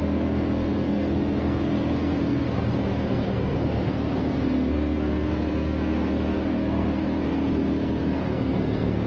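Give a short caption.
2018 Triumph Street Scrambler's 900 cc parallel-twin engine running through a Vance & Hines exhaust while riding. The engine note climbs under throttle and falls back a few times as the rider shifts or rolls off.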